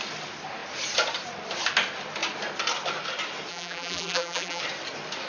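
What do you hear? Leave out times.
White plastic strap pulled by hand off its coil and fed through a strapping machine's guides: rustling and sliding with irregular clicks and clatters of the strap and machine parts.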